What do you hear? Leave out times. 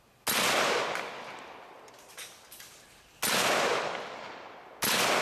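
Auto Ordnance M1 Carbine firing .30 Carbine rounds: seven single shots.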